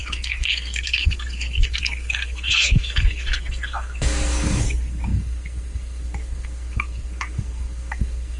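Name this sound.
dog chewing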